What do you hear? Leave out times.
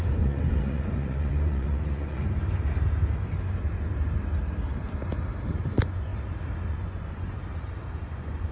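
Freight cars rolling past on the rails: a steady low rumble of wheels on track that slowly fades as the train moves away.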